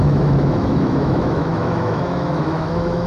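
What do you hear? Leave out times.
Holy Stone HS300 quadcopter's motors and propellers running close up, as heard by the camera mounted on the drone: a loud, steady rushing noise with several humming tones that shift up and down in pitch as the motor speeds change while it manoeuvres.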